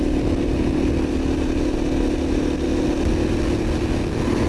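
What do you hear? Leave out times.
Motorcycle engine running steadily under way, over constant rushing noise.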